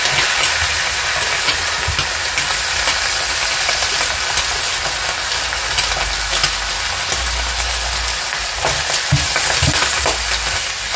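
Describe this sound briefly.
An egg frying in a pan, with a steady sizzle and fine crackling. There are a few light knocks and clicks of a spatula as it is flipped and the yolk is broken.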